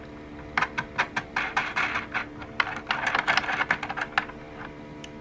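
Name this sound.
bolt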